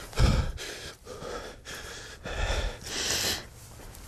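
A person breathing heavily in loud, uneven breaths close to the microphone, with two short low thuds, one about half a second in and one a couple of seconds later.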